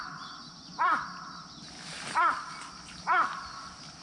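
A crow cawing five times, each short harsh caw about a second apart, in a back-and-forth with another crow that answers from farther off.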